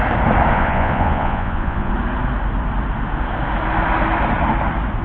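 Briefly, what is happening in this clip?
Cars passing on a wet, snowy street, with tyres hissing on the wet road.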